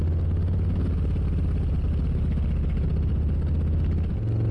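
Harley-Davidson Low Rider S's Milwaukee-Eight 117 V-twin running loud through Cobra RPT slip-on mufflers, a steady low exhaust note. A little past four seconds in the note dips briefly and then comes back higher in pitch.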